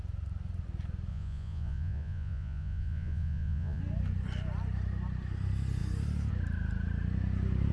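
Triumph Rocket 3's 2.3-litre three-cylinder engine running low as the motorcycle approaches, growing steadily louder toward the end.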